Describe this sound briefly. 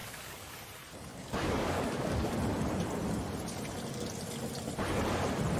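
Thunderstorm: steady heavy rain.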